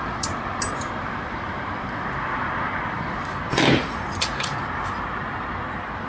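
A few light metallic clicks of steel surgical instruments being handled. About four seconds in comes one sharp clack as the tissue forceps are set down on the table, then two lighter clicks.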